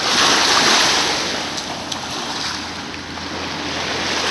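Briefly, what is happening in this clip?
Small waves breaking and washing up a sandy beach in shallow surf, swelling and ebbing in surges.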